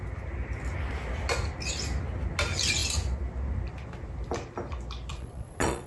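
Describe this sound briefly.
Scattered light clinks, taps and short scrapes of kitchen utensils and glassware.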